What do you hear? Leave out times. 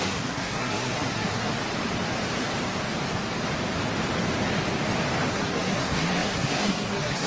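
Surf breaking and washing against a boulder rock wall, a steady rushing noise, with wind buffeting the microphone.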